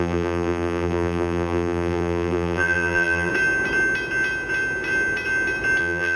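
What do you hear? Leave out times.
Approaching freight train with a steady low rumble and wind noise.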